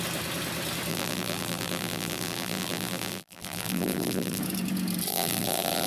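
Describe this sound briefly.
Sport bike inline-four engines being revved.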